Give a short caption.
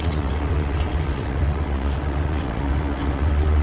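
A few short, crisp crunches of teeth biting and chewing a whole raw cucumber, over a steady low rumble.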